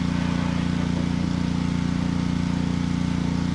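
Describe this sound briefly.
Small petrol engine running steadily at constant speed, most likely a gas pressure washer powering the spray.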